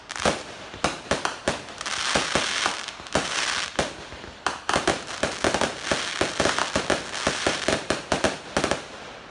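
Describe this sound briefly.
Fireworks display.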